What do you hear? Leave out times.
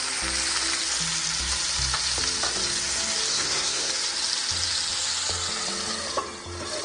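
Gurnard fillets sizzling in hot butter in a stainless steel frying pan, with scattered clicks and scrapes of a metal slotted spatula against the pan as they are turned.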